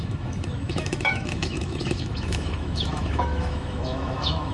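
Birds chirping outdoors, with short falling chirps repeating through the second half and a longer call about three and a half seconds in, over a steady low rumble. A single click comes about a second in.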